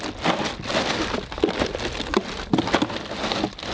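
Plastic bag of ice crinkling and rustling in a cooler as it is handled: a dense crackle of many small clicks.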